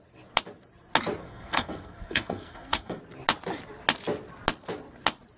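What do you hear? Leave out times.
A hand-held stone pounding dried corn kernels in a bowl, crushing them by hand.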